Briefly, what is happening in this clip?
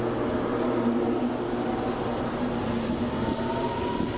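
Electric commuter train pulling away from the platform: a steady hum.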